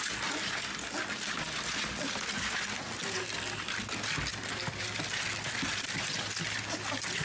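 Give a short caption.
A litter of 2.5-week-old yellow Labrador puppies nursing from their mother: many quick, wet suckling clicks and smacks, with small animal whimpers among them.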